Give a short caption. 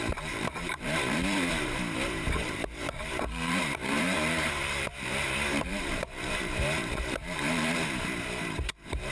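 Dirt bike engine revving up and falling back again and again as it is ridden over a rough trail, with sharp knocks and rattles throughout.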